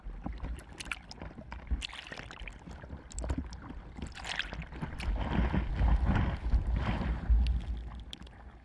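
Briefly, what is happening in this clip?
Seawater sloshing and splashing around a GoPro at water level, with a low rumble of wind on the microphone.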